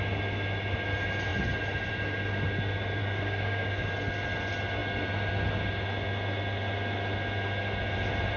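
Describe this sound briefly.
Metal lathe running with a truck flywheel mounted in its chuck: a steady electric-motor hum with a constant whine from the belt and gear drive.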